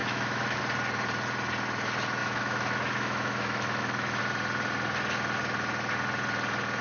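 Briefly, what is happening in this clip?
Arecanut de-husking machine running steadily under load, a constant mechanical drone with a steady whine, as de-husked nuts pass through it and fall into a basket. A few faint clicks stand out here and there.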